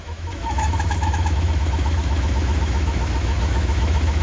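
A lifted square-body Chevy pickup's engine runs steadily at low revs while the truck sits stuck in deep snow. It is a low rumble with a light, fast, even ticking over it, and it settles in after a brief quieter moment at the start.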